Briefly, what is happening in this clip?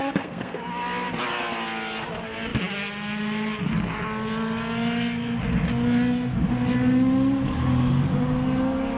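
Osella FA30 sports-prototype race car's engine revving hard through a slalom course.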